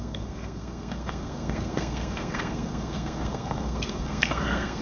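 A person chewing a mouthful of steak salad close to the microphone: soft, quiet mouth sounds with a few faint clicks.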